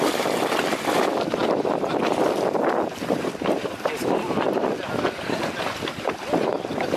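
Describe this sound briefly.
Lake water splashing and lapping close to the microphone, with wind buffeting it.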